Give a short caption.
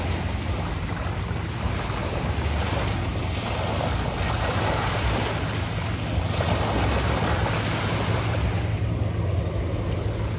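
Wind buffeting the microphone over choppy water.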